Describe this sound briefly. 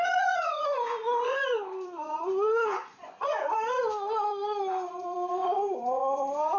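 Two huskies howling together in long wavering calls that slide up and down in pitch.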